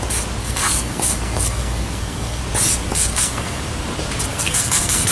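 Charcoal scratching on drawing paper in short strokes: a few separate strokes in the first half, then a quick run of strokes near the end.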